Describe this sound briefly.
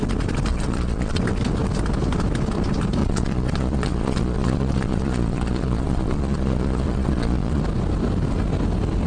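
Loud airliner cabin noise as the jet rolls along the runway: a steady rumble of engines and wheels.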